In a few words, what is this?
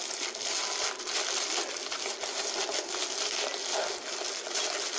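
plastic bag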